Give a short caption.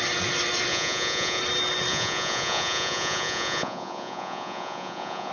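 Vacuum cleaner running steadily with a constant whine.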